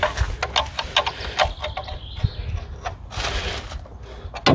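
Metal spanner clicking and tapping on the fuel-line union of an Opel 2.2 Direct high-pressure fuel pump as the fitting is worked tight: a string of small sharp clicks, with one louder knock near the end.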